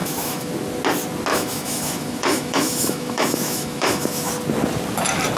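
Stylus pen tapping and sliding on the glass of an interactive touchscreen whiteboard while capital letters are written: a run of light, sharp clicks, a few a second, starting about a second in, with faint scratchy strokes between them.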